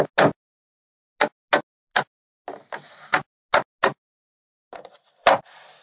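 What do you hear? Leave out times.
Small magnetic balls snapping onto one another, a sharp click for each ball, coming in irregular runs of two or three.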